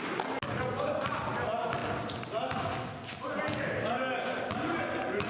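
A basketball bouncing on a gym floor in repeated sharp knocks, with players' voices calling out in the gym.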